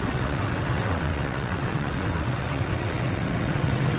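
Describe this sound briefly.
Steady engine and road noise inside a moving MSRTC ST bus, heard from the passenger cabin.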